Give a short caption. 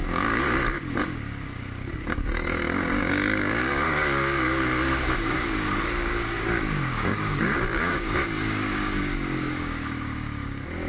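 Dirt bike engine riding a motocross track.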